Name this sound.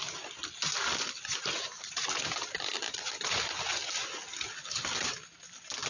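palm fronds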